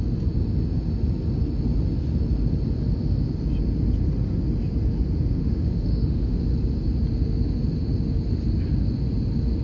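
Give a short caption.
Airbus A321 passenger-cabin noise on final approach: a steady low rumble of engines and rushing air.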